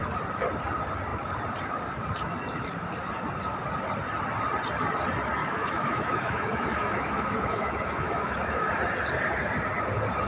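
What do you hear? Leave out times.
Crickets chirping at night.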